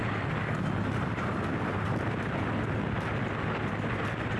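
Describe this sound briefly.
Steady wind rush on the camera microphone over the even hum of a Honda PCX 160 single-cylinder scooter engine cruising along the road.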